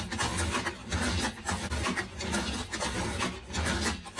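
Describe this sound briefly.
Sweet potato being julienned on a CHIBA Hi-Slice manual slicer with its 3x3 comb blade.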